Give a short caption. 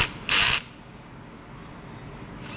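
Power drill with a screwdriver bit driving the terminal screws on miniature circuit breakers, in four short bursts.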